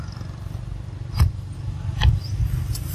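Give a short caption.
Outdoor ambience: a steady low rumble.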